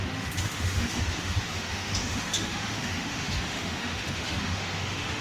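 Steady rain falling on the street and nearby surfaces, an even hiss, with a low hum underneath.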